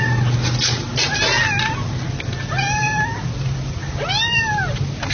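A cat meowing four times, short arching calls that rise and fall in pitch, with a few sharp clicks between them and a steady low hum underneath.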